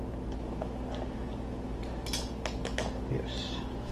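Small hardware being handled: a few light clicks, then a quick run of sharp clicks about two seconds in and a short scrape near the end, as a metal canopy pole and its fitting are worked by hand, over a steady low hum.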